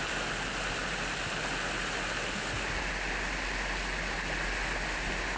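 Thin waterfall falling down a high cliff face into spray: a faint, steady, even rush of falling water.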